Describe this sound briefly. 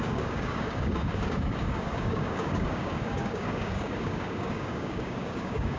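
Small park train running on narrow-gauge track: a steady rumble and rattle of wheels on rail.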